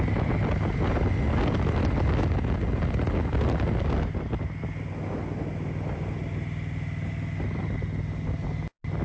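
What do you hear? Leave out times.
Cruiser motorcycle engine running steadily while riding, with wind buffeting the microphone and a thin high whine over the low engine note.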